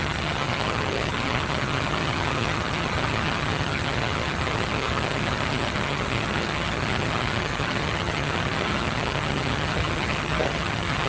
Werden, Essen, Deutschland - essen, werden, brehm island, pedestrian bridge
Auf einer hölzernen Fussgängerbrücke zur Brehminsel in Essen Werden. Die Klänge der vorbeigehenden Spaziergänger, das Plätschern eines kleinen Wehrs unter der Brücke, ein Fahrrad und im Hintergrund die Motorengeräusche der Hauptverkehrsstraße, die hier viel von Motorradfahrern genutzt wird.
On a wooden pedestrian bridge. The sound of passing by strollers, water sounds from a smalll dam undernetah the bridge and a bicycle. In the background motor sounds from the street traffic.
Projekt - Stadtklang//: Hörorte - topographic field recordings and social ambiences